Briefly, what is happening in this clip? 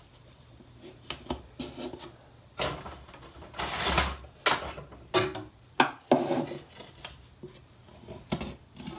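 Thin wooden braces and flexible wooden clamping sticks being set in place inside an acoustic guitar body for a test fit.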